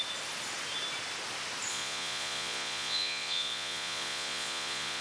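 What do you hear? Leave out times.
Steady, even forest hiss with a bird calling over it.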